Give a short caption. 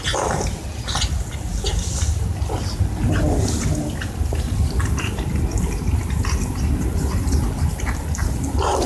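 Cats eating close together, chewing, with several short cat calls among them.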